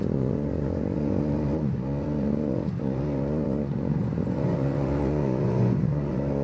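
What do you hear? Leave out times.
Trail motorcycle engine running under way, its pitch rising and falling again and again as the throttle opens and closes, with several quick drops in revs, over a steady rush of road and wind noise.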